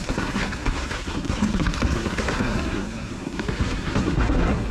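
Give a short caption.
Mountain bike riding down a rough dirt trail: tyres rolling and the bike clattering over bumps, with frequent short knocks and a few heavier low rumbles.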